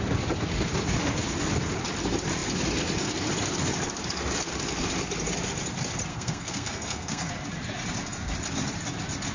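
Carnival kiddie ride with a toy-train car turning around its centre pole, heard from on board: a steady, dense mechanical noise of the ride running.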